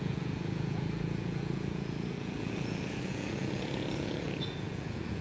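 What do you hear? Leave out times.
Steady low rumble of motor vehicle engines running, with traffic noise.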